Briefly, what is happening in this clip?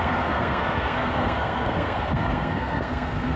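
Wind buffeting the microphone in gusts over a steady distant rush of airport background noise.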